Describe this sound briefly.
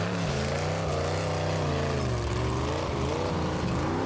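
Formula offroad buggy's engine revving hard on a steep gravel hill climb, its pitch rising and falling over and over as the driver works the throttle.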